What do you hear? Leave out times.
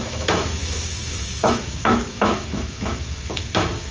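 Onions and tomatoes frying in butter on a flat tawa, with a steady high sizzle. A wooden spatula stirs them, knocking and scraping against the pan in irregular sharp clicks.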